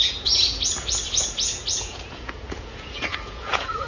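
A small songbird singing a quick run of about six high notes, each sliding downward, over the first two seconds. A couple of soft knocks follow near the end.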